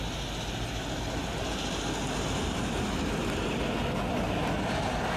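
A vehicle passing on a nearby road: a steady rush of road noise that swells to its loudest about four and a half seconds in, sliding lower in pitch as it goes by, then starts to fade.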